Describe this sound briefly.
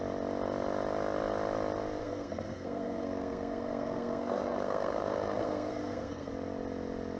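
Lifan 250 four-stroke pitbike engine pulling hard under way, its pitch climbing and falling as the rider works the throttle and gears.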